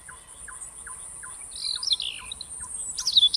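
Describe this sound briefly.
Wild songbirds singing in three short bursts of quick chirps, over a steady high-pitched whine.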